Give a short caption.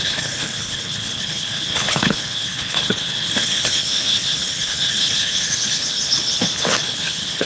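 Insects chirring steadily in several high-pitched bands.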